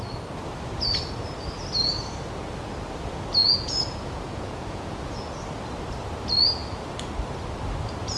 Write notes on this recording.
nel bosco delle cesane, col mio registratore digitale. ho equalizzato solo un po' le alte che alzando il gain al massimo tira su tutto il fruscio